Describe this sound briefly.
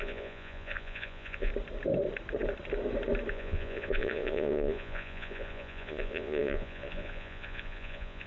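Underwater ambience heard through a camera housing: a steady crackle of faint clicks.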